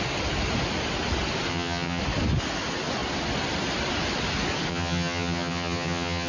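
Wind buffeting the microphone over a steady rush of sea surf, with a strong low gust about two seconds in and another near the end.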